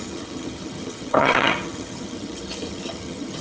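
Matte-laminated tarot cards being handled: a short, sharp rustling snap about a second in as a card slides against the deck, with a few faint taps of the cards around it.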